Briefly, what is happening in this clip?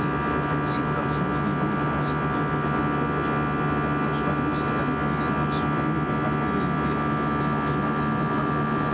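Jet airliner cabin noise in the climb after take-off: a steady engine drone and rush of air, with several steady whining tones over it.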